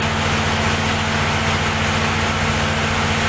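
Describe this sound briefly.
Perkins diesel generator set running steadily at constant speed, a loud, even low engine drone that does not change.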